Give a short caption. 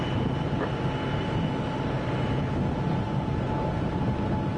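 Douglas DC-3 re-engined with modern engines at takeoff power, a loud steady drone with a high whine, on its takeoff roll and climb-out.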